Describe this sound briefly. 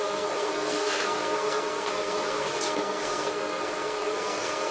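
Steady electrical hum of a running appliance, several steady tones held together at an even level, with a few faint clicks.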